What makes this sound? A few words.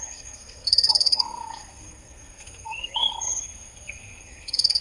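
frog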